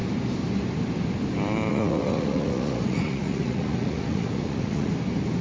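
Steady low rumbling background noise of a supermarket aisle, with a brief voice in the background about one and a half seconds in.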